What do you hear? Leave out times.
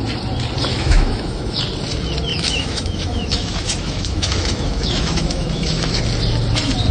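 Small birds chirping in quick, scattered calls over a low rumble.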